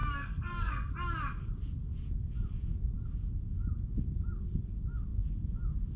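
A crow cawing three times in quick succession, each caw short and arched, followed by a faint small call repeated six times at an even pace, over a steady low rumble.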